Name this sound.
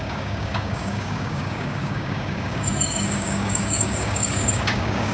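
garbage truck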